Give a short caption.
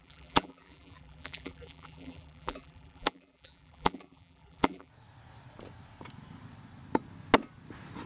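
Meat cleaver chopping a raw whole chicken on a wooden chopping board.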